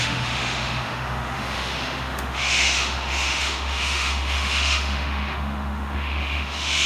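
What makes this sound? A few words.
kookaburra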